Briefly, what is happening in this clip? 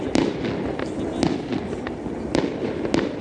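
Fireworks exploding overhead: sharp bangs at irregular intervals, about seven of them, over a steady background rumble.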